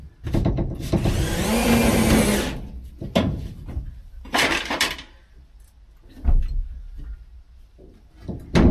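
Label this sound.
cordless drill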